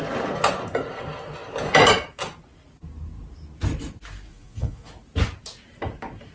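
Kitchen handling noise with a loud clack of a plate or board set down, then a kitchen knife knocking on a wooden cutting board in short, irregular strokes as tomatoes are sliced.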